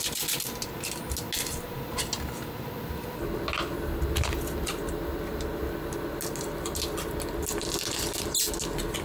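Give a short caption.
Plastic food packets crinkling and rustling as toppings are shaken into a steel pot of ramen, with scattered small clicks and taps.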